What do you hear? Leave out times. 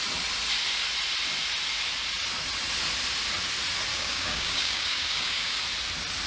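Steady hiss of steam from the Victorian Railways R class steam locomotives at the head of the train.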